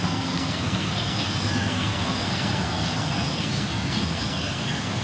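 Birds chirping over steady outdoor background noise, with a short high note repeating about once a second.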